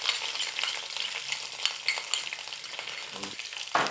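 Crushed garlic, ginger and curry leaves sizzling and crackling in hot coconut oil in a heavy uruli pan, with a brief louder sound near the end.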